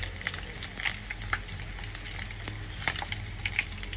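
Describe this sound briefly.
Chicken drumsticks frying in hot oil in a nonstick pan: a steady sizzle scattered with crackles and pops.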